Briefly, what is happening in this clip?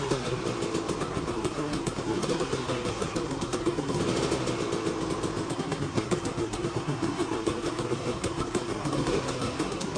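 2001 Kawasaki KX250's single-cylinder two-stroke engine running.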